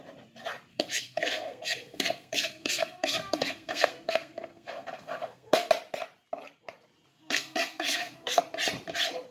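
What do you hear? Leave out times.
A metal spoon scraping and tapping against a plastic mixing bowl and a metal baking tin as cassava cake batter is scraped out and spread in the pan.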